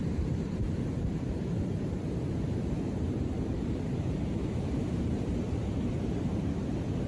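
Ocean surf breaking on a beach: a steady, low rumble of waves.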